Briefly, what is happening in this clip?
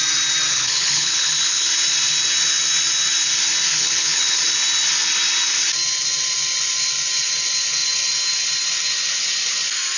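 A brass wire wheel spinning in a handheld drill scrubs rust and grime off cast-iron lathe parts: a steady high scratching over a faint motor whine, its tone shifting each time the wheel is moved or pressed harder.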